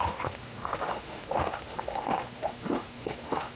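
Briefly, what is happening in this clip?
Close-miked biting and chewing of a chocolate-coated marshmallow cookie: irregular sticky, wet mouth sounds with occasional crunches.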